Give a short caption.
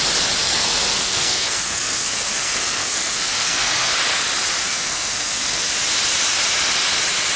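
BR Rebuilt Merchant Navy class steam locomotive No 35028 Clan Line letting off steam, a steady loud hiss that goes on unbroken.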